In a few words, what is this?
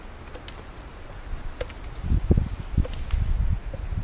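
wood chopping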